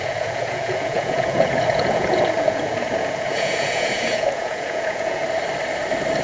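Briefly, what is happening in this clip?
Scuba diver breathing through a regulator underwater.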